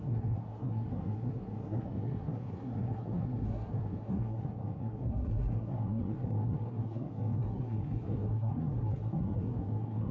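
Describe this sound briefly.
Steady road and engine noise inside a moving Dodge car's cabin: a low, even drone of tyres and engine at cruising speed.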